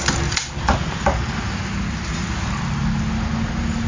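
Cleaver chopping roast chicken on a thick wooden chopping block: about five sharp chops in the first second and a half, then a steady low hum for the rest.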